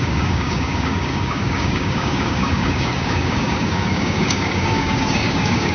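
Diesel locomotive engine running steadily, a deep even rumble, as the locomotive rolls slowly past close by.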